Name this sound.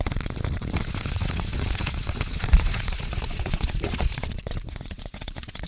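fire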